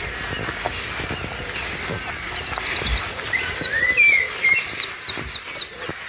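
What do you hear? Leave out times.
Several songbirds chirping and singing over a faint outdoor background.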